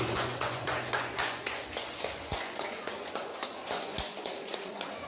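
A rapid, uneven run of sharp taps or clicks, about four or five a second, growing fainter toward the end.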